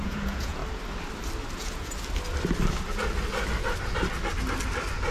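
A German Shorthaired Pointer panting hard at close range, with scattered small clicks and crunches of feet on dry leaf litter.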